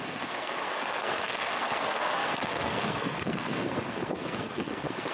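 Wind blowing steadily, with leaves rustling and many small crackles.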